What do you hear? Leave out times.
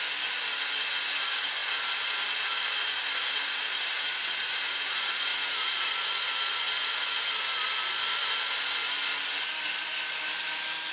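A die grinder with a long-shank bit grinding the roof of a cast-iron small-block Chevy intake port under heavy pressure, removing metal to raise the roof. It makes a steady high whine whose pitch wavers slightly as the bit is loaded.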